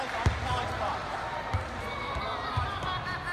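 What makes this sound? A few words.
children and balls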